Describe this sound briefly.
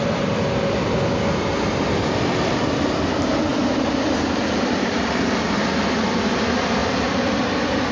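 A Class 7E electric locomotive hauling a train past at speed: a steady rolling rumble of wheels on rail.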